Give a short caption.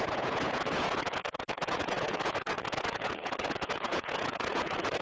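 Motorcycle riding at road speed: loud, distorted wind rush over the camera microphone mixed with engine noise.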